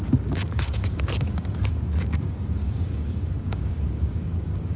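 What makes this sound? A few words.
train horn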